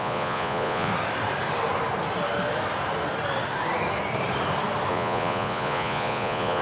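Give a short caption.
Several RC off-road buggies racing together: overlapping high motor whines that keep rising and falling as the cars accelerate and brake, over a steady rushing noise.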